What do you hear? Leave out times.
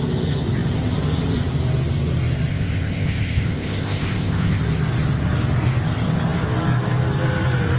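Winged dirt-track sprint cars racing, their V8 engines running loud and steady as they circle the oval.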